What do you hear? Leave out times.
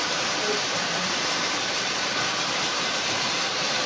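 Indoor cold-spark fountain (an electrically ignited 'cold flame' anaar firework) spraying sparks with a steady, loud hiss.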